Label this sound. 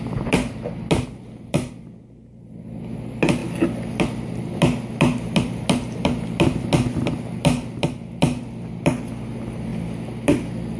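fork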